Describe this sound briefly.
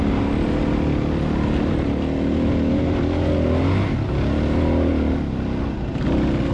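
Dual-sport motorcycle engine running while being ridden, its pitch rising and falling as the throttle revs up and down.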